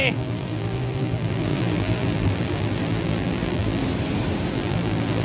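A flash-flooding river rushing at full spate: a loud, steady wash of muddy floodwater pouring past.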